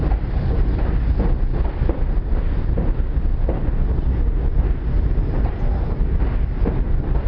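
R62A New York City Subway train running along the platform: a loud, steady rumble of steel wheels on rail with scattered clicks as the wheels cross rail joints, and wind buffeting the microphone.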